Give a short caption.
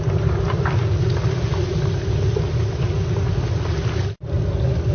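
Fish pieces deep-frying in hot oil in a kazan, a steady hissing sizzle of bubbling oil. It gets louder.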